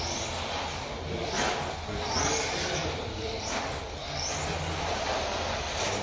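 Xray X12 1/12-scale electric pan car lapping a carpet track: its brushless motor whines, rising and falling several times as it accelerates out of corners and brakes into them, over a steady low hum.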